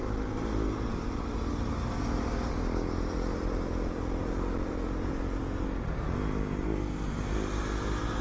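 Motorcycle engine running at a steady cruise of about 60 km/h, its note half buried in heavy wind and road noise on the microphone.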